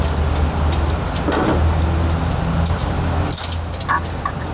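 A few faint metallic clicks and clinks of hose clamps being handled and fitted onto a boost-tube hose, the loudest about three and a half seconds in.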